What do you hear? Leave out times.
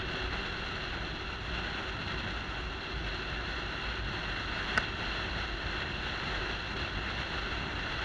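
Steady wind rush and road noise from a truck driving at highway speed, picked up by a camera on its hood.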